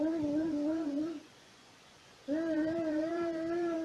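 A young child's voice making two long hummed vocal sounds. The first wavers up and down rapidly and the second is held steadier, about a second apart.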